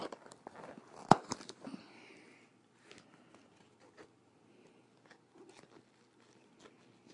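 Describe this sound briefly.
Hands tearing and crinkling the wrapping on a small boxed package.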